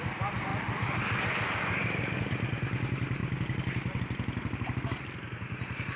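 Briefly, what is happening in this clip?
Motorcycle engine idling with an even, rapid thumping.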